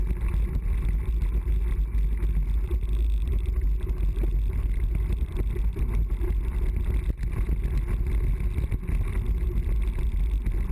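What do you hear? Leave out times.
Mountain bike descending fast over a dirt and gravel trail, heard from a bike- or helmet-mounted camera: wind buffeting the microphone makes a loud, steady rumble, with constant rattle and clatter of the bike over stones and ruts.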